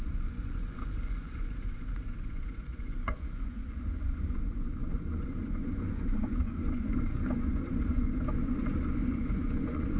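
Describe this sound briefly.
Wind rumbling on a cycling GoPro's microphone with the noise of the surrounding road traffic, as the bike rides along a London street among cars, vans and lorries.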